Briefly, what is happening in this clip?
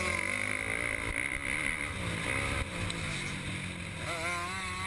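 Motocross bike engine heard from a camera mounted on the bike, revving up and down over and over as the rider works the throttle and gears round the track. The sound drops off sharply for an instant a few times.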